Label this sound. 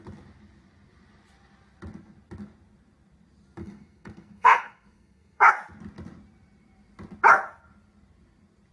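dog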